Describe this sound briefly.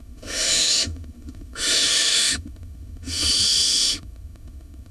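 Barn owl nestlings giving their hissing begging calls.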